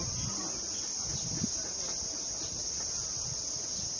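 Steady, high-pitched drone of a chorus of insects, unchanging throughout, with a faint low rumble underneath.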